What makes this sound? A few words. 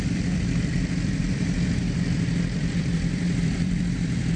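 motorcycle engine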